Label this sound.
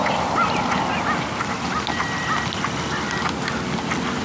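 bird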